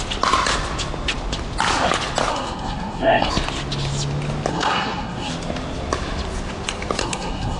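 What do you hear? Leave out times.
Pickleball rally: repeated sharp pops of paddles striking the hollow plastic ball, some loud and close, others fainter, with voices in the background.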